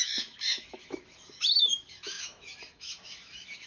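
Budgerigars squawking: a run of short, harsh, high-pitched calls, with one louder call a little under halfway through.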